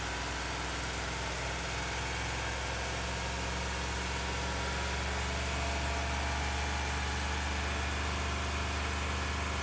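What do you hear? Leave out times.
Warm Ford 7.3-litre gasoline pushrod V8 running steadily above idle.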